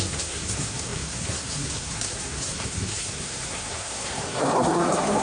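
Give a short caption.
Steady rain falling.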